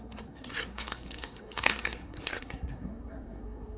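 Thin plastic zip bag crinkling as it is opened and handled, a series of irregular crackles, the loudest about two seconds in.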